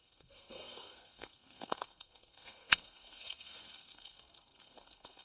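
Lumps of coal handled on a coal heap: gritty crunching and small clicks of coal pieces, with one sharp clack about three seconds in.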